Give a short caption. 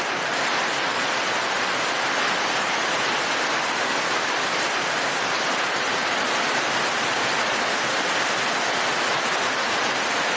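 Steady rain falling, an even, unbroken hiss with no single drops or gusts standing out.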